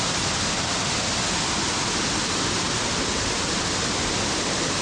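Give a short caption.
Waterfall rushing: a loud, steady roar of falling water that does not let up.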